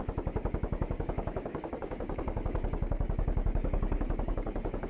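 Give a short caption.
Helicopter rotor blades chopping in a fast, even beat.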